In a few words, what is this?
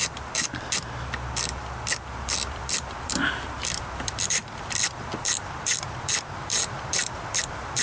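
ratchet wrench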